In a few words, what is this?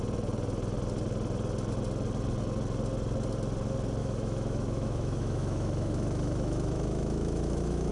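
small engine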